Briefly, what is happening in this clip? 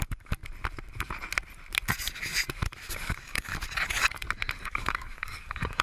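Knocking, rattling and scraping from a GoPro Hero 2 in its case strapped to a Border Terrier, as the camera bumps and rubs against fur and harness while the dog runs and is handled. The knocks are dense and irregular throughout.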